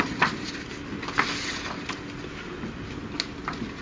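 Printed sheets of paper being handled and turned over: soft rustling with a few short crackles.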